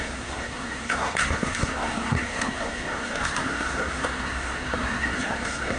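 A dog nosing and mouthing a large ball on grass: a cluster of sharp knocks about half a second in, then a dull thump, over a steady outdoor background.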